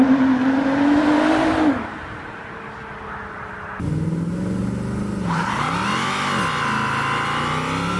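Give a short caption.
Nissan GT-R twin-turbo V6 revving hard and climbing in pitch as it pulls away. After an abrupt break, a car doing a burnout and donuts: its engine revs up and down again and again over squealing tyres.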